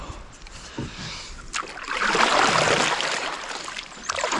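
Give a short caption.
Knocks and bumps on a small boat.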